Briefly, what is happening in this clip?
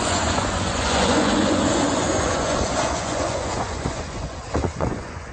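Jet engines of a Boeing 737 on final approach passing low overhead.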